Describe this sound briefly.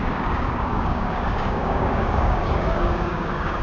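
Steady rumbling outdoor noise: wind on the microphone mixed with the rumble of road traffic on the highway bridge alongside.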